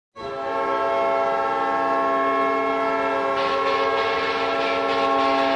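Hockey arena goal horn, a deep air horn, sounding one long steady multi-tone blast; a hiss of noise joins about halfway through.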